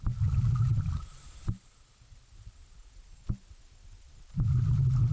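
A scuba diver breathing out through the regulator underwater: two low bubbling rumbles, each about a second long and about four seconds apart, with a few sharp clicks between them.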